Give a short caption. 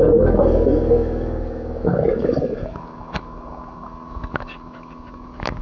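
A diver breathing out through a scuba regulator underwater.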